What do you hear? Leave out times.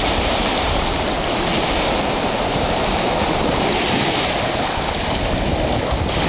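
Steady rushing of ocean surf washing in at the shore.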